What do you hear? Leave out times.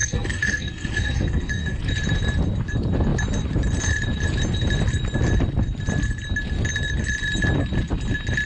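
A bell on a mountain bike ringing continuously with one steady pitch, pulsing as the bike jolts over rough singletrack, over the low rumble and rattle of the ride.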